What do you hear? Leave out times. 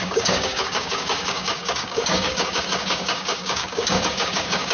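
Madison stationary engine running.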